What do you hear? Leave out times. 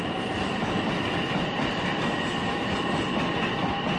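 Electric commuter train at a station platform: wheels and running gear rumble under steady high squealing tones.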